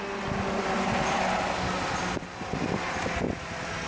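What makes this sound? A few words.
siren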